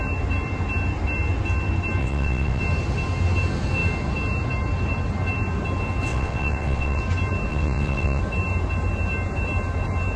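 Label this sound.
crossing bell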